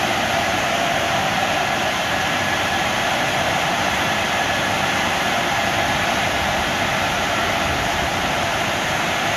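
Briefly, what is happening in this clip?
Drying blowers of a CSB rollover car wash running, a steady, loud, even blowing of air over the car.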